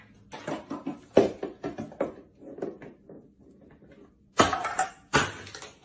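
Cans and a bowl knocking and clattering on a pantry shelf as a cat moves among them, then two loud crashes near the end as things fall to the floor.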